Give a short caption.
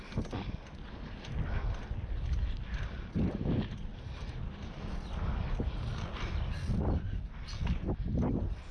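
Wind buffeting the microphone and the rumble of a bicycle rolling along paved streets, with irregular knocks and rattles from bumps in the road.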